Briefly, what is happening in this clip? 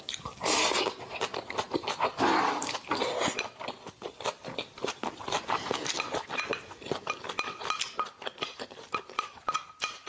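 A wooden spoon scraping and clinking against a glass bowl as rice is scooped up, with close-miked chewing and mouth sounds. The clicks come quickly and unevenly throughout.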